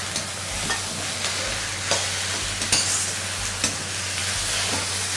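Stir-fry of wide rice noodles, mushrooms and holy basil sizzling in a hot steel wok, with a metal spatula stirring and scraping through it in short clicks every second or so; the wok is tossed near the end.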